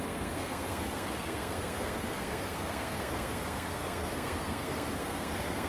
玉門關, 埔里鎮成功里 - small waterfall
The sound of the river, small waterfall
Zoom H2n MS+XY +Spatial audio